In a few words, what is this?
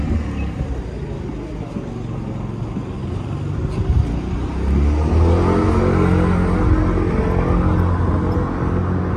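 car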